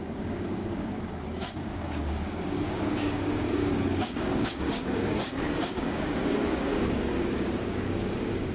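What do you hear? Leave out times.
Diesel engines of heavy Hino dump trucks running as they move slowly down a steep dirt track.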